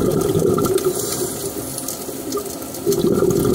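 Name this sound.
water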